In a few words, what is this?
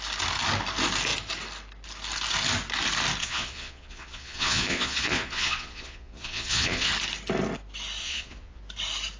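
knife chopping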